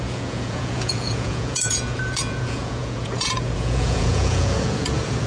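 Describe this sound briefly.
Metal cutlery clinking against ceramic plates while eating.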